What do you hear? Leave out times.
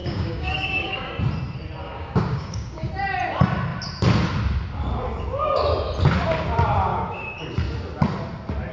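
Indoor volleyball rallies echoing in a gymnasium: repeated sharp smacks of the ball off players' hands and forearms, with players' shouts and calls between the hits.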